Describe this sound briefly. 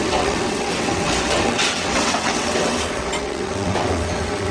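CNC lathe turning a stainless steel hose connector under flood coolant: steady machine noise from the spindle and cut with coolant splashing.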